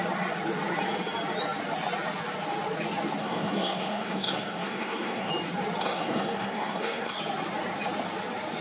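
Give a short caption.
Steady, high-pitched insect chorus.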